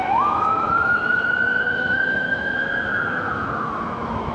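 Emergency vehicle's siren wailing: a falling tone jumps back up just after the start, then slowly rises and falls again, growing steadily fainter.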